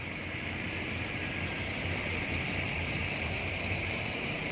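Scania P460 XT dump truck's diesel engine running with a low, even throb as the truck moves slowly off the landing craft's ramp, under a steady hiss.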